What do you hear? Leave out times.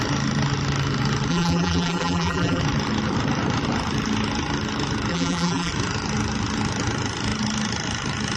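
YAG laser welding machine at work, welding the seam of a hollow stainless steel sphere turning in a rotary chuck: steady mechanical machine noise with a low hum.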